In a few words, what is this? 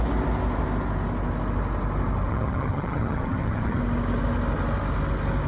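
backhoe engine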